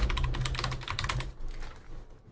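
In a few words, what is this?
keyboard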